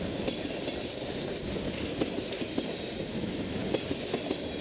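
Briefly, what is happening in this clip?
Freight train of tank cars rolling past close by, its steel wheels clattering over the rails.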